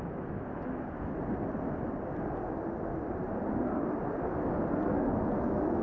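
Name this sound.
jet fighter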